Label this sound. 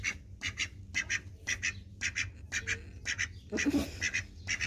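duck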